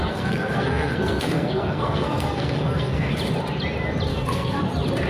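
Birds chirping in many short, repeated calls, over faint rustling and a few light clicks.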